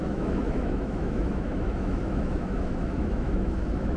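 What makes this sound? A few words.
subway train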